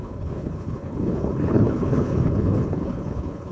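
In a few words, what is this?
motorcycle engine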